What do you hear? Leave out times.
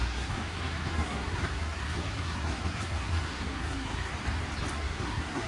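Fast floodwater rushing and splashing over rocks, a steady dense rush with a low rumble underneath.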